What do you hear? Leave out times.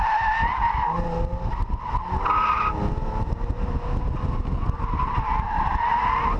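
Infiniti G37's 3.7-litre V6 running hard while its tyres squeal on and off through the cone slalom, the car being driven over the limit of grip. Heavy wind noise rumbles on the outside-mounted camera.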